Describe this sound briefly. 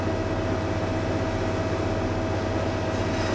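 NS DE-II diesel-electric railcar 186 running steadily.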